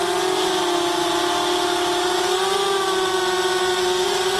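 ZMR 250 quadcopter's four brushless 2300kv motors spinning 5x3 props, a loud steady buzzing whine picked up by the onboard camera. The pitch sags slightly, then rises a little about two and a half seconds in as the throttle changes.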